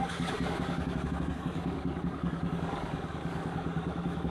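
Single-cylinder Bajaj 200 engine through a decat aftermarket SC Project-style full-system exhaust, idling with an uneven pulsing beat and getting louder near the end.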